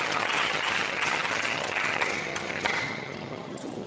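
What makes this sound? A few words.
applause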